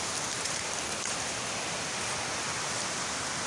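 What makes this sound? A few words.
ambient noise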